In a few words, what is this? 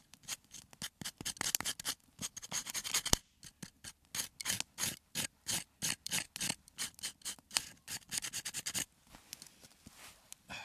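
knife scraping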